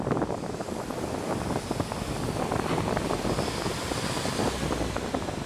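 Wind rushing over the microphone over the rolling rumble of a ZBoard electric skateboard's wheels on a concrete sidewalk, with many small clicks and rattles.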